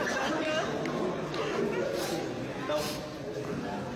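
Indistinct voices and chatter in a large hall.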